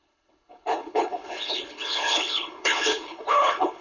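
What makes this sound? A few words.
chicken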